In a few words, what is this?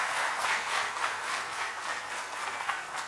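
applause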